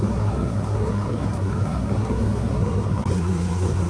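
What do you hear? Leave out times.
Dodge Viper's 8.4-litre V10 idling steadily just after a cold start, a low, even drone from its side-exit exhausts.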